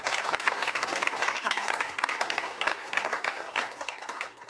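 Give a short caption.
Audience applauding.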